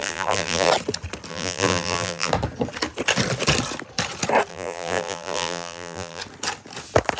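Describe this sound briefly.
Clear plastic blister packaging and cardboard of Roblox toy figure packs crinkling, crackling and tearing as they are handled and opened, in irregular spurts with short pauses.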